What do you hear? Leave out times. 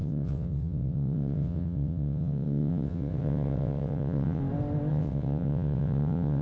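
BMW F80 M3's S55 twin-turbo straight-six, running Mosselman hybrid turbos, at full throttle on a top-speed run.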